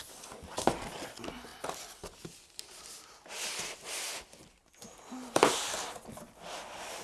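Cardboard box and white foam packing being handled as a 3D printer is pulled out of its box: rubbing and scraping of foam against cardboard, with several knocks, the loudest about five and a half seconds in.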